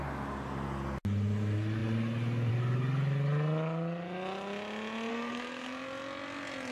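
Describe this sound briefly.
Car engines revving and accelerating away, their pitch climbing as they pull out. There are two rising runs.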